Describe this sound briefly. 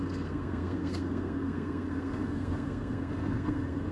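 Diesel engine of a crawler-mounted rotary piling rig running steadily as its kelly bar is lowered into a bored pile hole.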